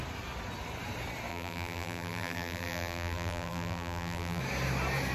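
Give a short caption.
Road traffic.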